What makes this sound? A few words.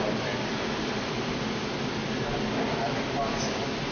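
elevator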